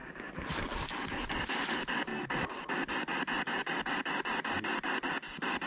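P-SB7 spirit box sweeping through radio stations, giving a choppy hiss of static cut into about seven even pulses a second, which begins about half a second in.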